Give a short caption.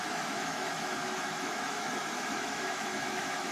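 CNC router spindle running steadily with a high-speed whine while its bit mills along the edge of a wooden panel.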